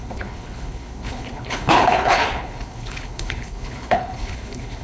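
Wooden spoon stirring a thick cream cheese, spinach and sausage mixture in a glass bowl: soft scraping, a louder scrape about two seconds in, and a few short knocks of the spoon against the glass, one with a brief ring.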